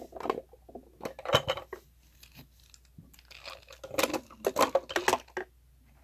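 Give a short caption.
Clicks, knocks and rattles of a hard plastic toy RV being handled as a toy motorcycle is stowed back inside it.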